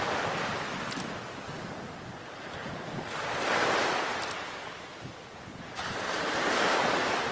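Sea waves washing in, rising and falling in three swells about three seconds apart.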